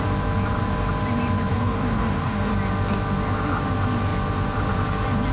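Steady electrical hum made of several constant tones over a low rumble, with faint voices underneath.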